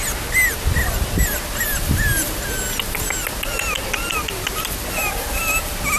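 26-day-old French bulldog puppies whimpering: a string of short, high, squeaky whines, each falling in pitch. A quick run of sharp clicks comes in about halfway through.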